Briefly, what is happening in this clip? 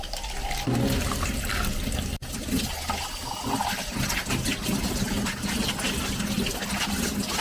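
Tap water running into a stainless steel sink as glass cups are rinsed by hand, with a few knocks of glass against glass or the sink.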